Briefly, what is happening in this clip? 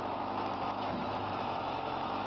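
Engine of a wheeled forestry forwarder with a hydraulic grapple crane running steadily under load. Its note dips and recovers a few times as the boom and grapple are worked.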